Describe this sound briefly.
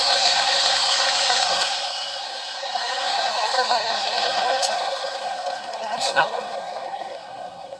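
A 1 hp capacitor-start induction motor running steadily in reverse.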